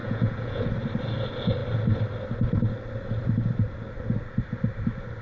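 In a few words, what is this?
bike-mounted camera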